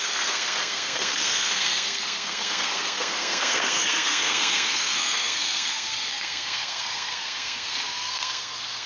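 Steady hiss of snowboards sliding and scraping over packed snow, swelling about three seconds in and easing toward the end, mixed with wind rushing over the microphone.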